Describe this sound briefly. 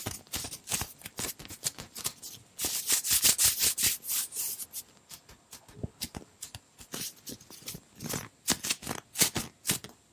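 Hands squeezing and kneading a giant foam squishy shaped like an ice cream cone, right up against the microphone: a run of irregular crackles, scratches and soft squishes.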